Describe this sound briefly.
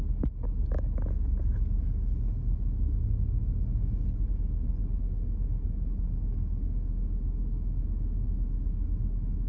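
Steady road and engine rumble of a pickup towing a car-hauler trailer, heard from inside the cab.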